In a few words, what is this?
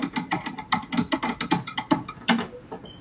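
screwdriver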